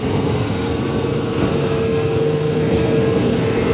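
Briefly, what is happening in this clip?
EP09 electric locomotive and its intercity coaches rolling slowly past, drawing in to stop, with steady wheel-and-rail noise.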